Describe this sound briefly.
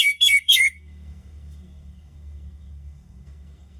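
Orange-headed thrush (anis merah) singing loud, clear whistled phrases of quick repeated rising-and-falling notes.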